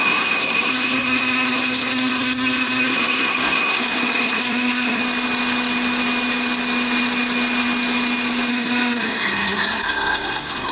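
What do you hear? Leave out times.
KitchenAid Classic Plus stand mixer running on high with its wire whip, beating egg whites to stiff peaks for a meringue.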